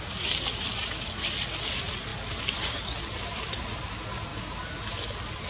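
Outdoor ambience: a steady low rumble like wind on the microphone, with a few faint high crackles and one short, thin, rising chirp about two and a half seconds in.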